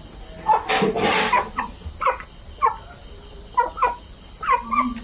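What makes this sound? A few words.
chicken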